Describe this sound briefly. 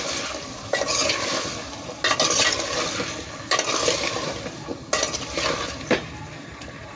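Sliced potatoes and pointed gourd (parwal) being stirred through fried masala in a metal pot, sizzling gently.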